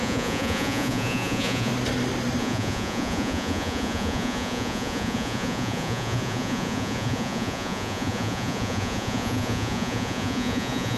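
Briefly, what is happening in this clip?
SRT Red Line electric commuter train pulling into a station platform and slowing to a stop, with a steady low hum.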